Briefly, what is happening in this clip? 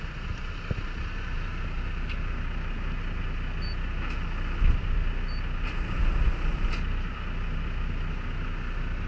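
A truck's engine runs steadily while the hydraulic scissor lift table on its car-transporter body moves. There are a few sharp metallic knocks.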